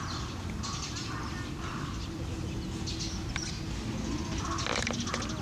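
Outdoor bird ambience: background birds calling in short repeated phrases. About five seconds in comes a brief cluster of sharp clicks and knocks, the loudest sound.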